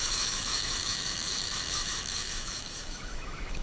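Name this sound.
fishing reel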